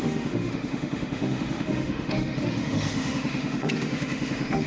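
Engine of a concrete mixer and hoist running steadily with a low pulsing rumble. A few sharp knocks come in near the end.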